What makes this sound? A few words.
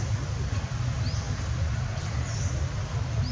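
bird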